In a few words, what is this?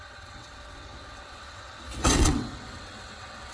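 impact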